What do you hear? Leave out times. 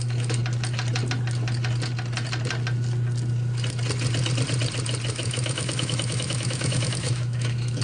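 Industrial lockstitch sewing machine stitching hook-and-loop tape onto mask fabric in several runs broken by short pauses. Its motor keeps up a steady low hum through the pauses.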